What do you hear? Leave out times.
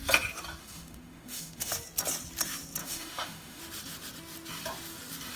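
A metal ladle scrapes and clinks against a kadhai while stirring dry puffed rice, with the rustle of the grains.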